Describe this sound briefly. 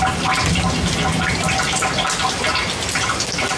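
Steady rain falling, full of close, rapid drips and patters of drops striking surfaces.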